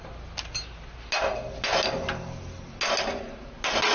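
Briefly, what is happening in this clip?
Metal parts and hand tools clinking and knocking against each other in a string of irregular separate strikes, several of them ringing briefly.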